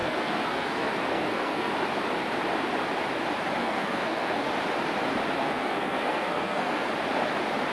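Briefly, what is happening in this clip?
Flowing river water rushing steadily, an even rush that does not change.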